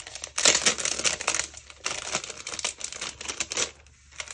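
Plastic packaging crinkling as it is handled, in crackly clusters that begin about half a second in and fade shortly before the end.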